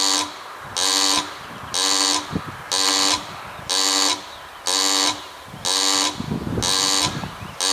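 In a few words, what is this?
level crossing buzzer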